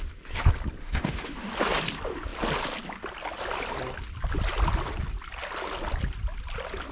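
Water splashing and sloshing in irregular surges, with wind rumbling on the microphone.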